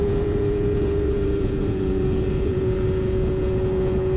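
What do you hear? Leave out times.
BMW S1000RR's inline-four engine running at a steady cruise over a constant rushing noise.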